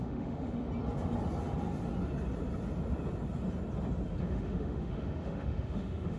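Freight train of covered sliding-wall wagons rolling close past behind an SBB Cargo Am 843 diesel locomotive, its wheels running loudly on the rails.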